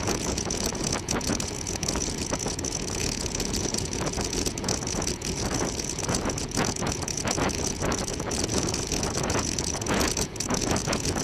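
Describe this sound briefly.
Steady rushing noise of a road bicycle ride: wind and tyres on the road, with scattered clicks and a steady high tone.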